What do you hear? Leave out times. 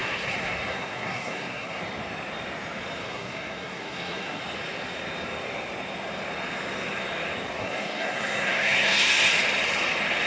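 Aircraft turbine engine running with a steady whine and a thin high tone.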